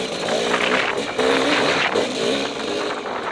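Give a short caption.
Dirt bike engine heard up close from on board, revving up and down with the throttle as it is ridden over rough trail.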